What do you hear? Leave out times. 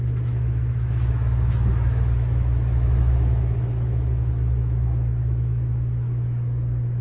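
Regency Cabana ceiling fan running, its motor giving a steady low hum under an even haze of noise.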